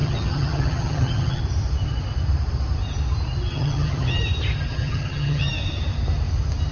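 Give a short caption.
Outdoor ambience.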